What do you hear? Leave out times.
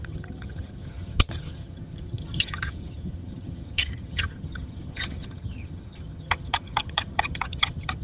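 A metal spoon scraping and tapping against a plastic cutting board and a metal bowl.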